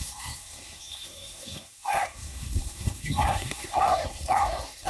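Dogs whining and yelping in a quick run of short, wavering cries from about the middle on. These are the boys complaining because they want out.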